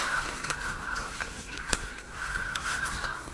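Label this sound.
birds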